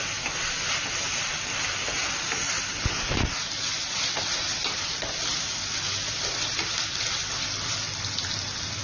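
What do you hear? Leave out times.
Ginger garlic paste and fried onions sizzling in hot oil in an aluminium pressure cooker while being stirred with a wooden spatula.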